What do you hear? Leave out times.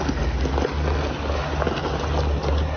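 Jeep Wrangler engine running under load on a rough dirt trail, with knocks and rattles over the terrain.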